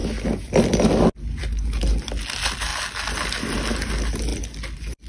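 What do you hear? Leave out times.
Hands crushing and crumbling reformed chalk blocks and loose chalk powder, a continuous dry crunching and crumbling, mixed with white school chalk sticks being squeezed in the hand and knocking together. The crunching breaks off abruptly a few times.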